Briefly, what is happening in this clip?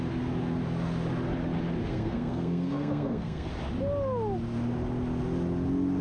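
Jet ski engine running hard at speed, with water spray and wind rushing past. The engine note dips and recovers a few times, climbs steadily.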